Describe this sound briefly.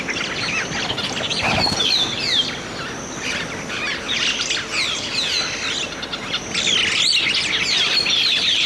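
Mixed wild birdsong.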